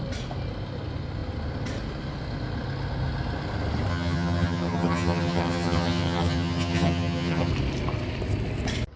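Low engine hum of a van and a small car driving slowly past over a flooded, potholed dirt road, with scattered knocks and clicks. The sound grows louder through the middle and drops off abruptly near the end.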